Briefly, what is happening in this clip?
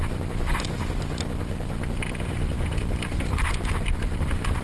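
Mountain bike descending a rocky singletrack: a steady low rumble of wind buffeting the microphone, with the tyres and bike rattling over stones in scattered knocks and clicks.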